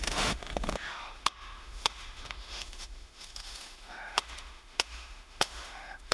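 A second of rustling, then six sharp snaps or cracks spread unevenly over about five seconds, with soft crunching between them.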